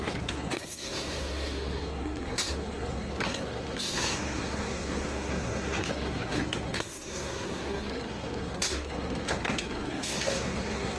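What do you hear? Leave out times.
Plastic moulding machine running.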